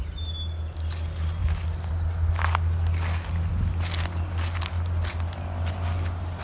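Footsteps of a person walking over grass and dry leaves, several separate steps, over a steady low rumble.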